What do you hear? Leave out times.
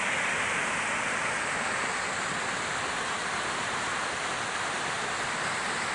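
River water flowing, a steady, even rush.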